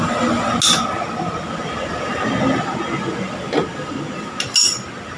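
Metal hand tools clinking against the engine as a starter motor is worked loose from a Honda TMX 125 Alpha. There are two sharp metallic clinks, about half a second in and again near the end, with a few quieter tool taps between them.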